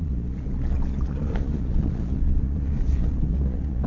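Wind buffeting the microphone and water lapping against a plastic kayak hull, a steady low rumble, with a few light knocks and clicks spread through.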